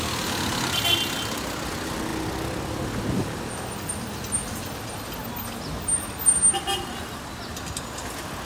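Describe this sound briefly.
Road traffic on a town street: motor vehicles running past in a steady rumble.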